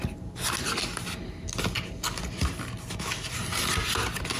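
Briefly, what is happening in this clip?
Paper leaflets and the cardboard box insert being handled.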